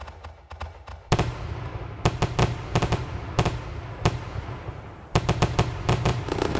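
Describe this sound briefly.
Fireworks going off.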